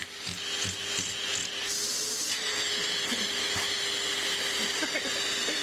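Vacuum cleaner running steadily, a motor whine under rushing air at the hose nozzle; the hiss of the airflow brightens about two seconds in.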